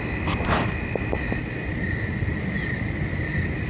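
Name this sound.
cricket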